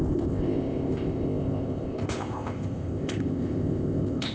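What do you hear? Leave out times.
Steady hum of a Class 375 Electrostar carriage's onboard equipment while the train stands at a platform.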